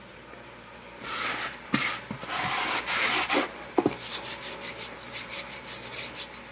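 Hands kneading flour tortilla dough in a plastic bowl: after a quiet start, rubbing and scraping of dough and flour against the bowl with a couple of dull thumps, then a run of quick short strokes, about four a second, that dies away near the end.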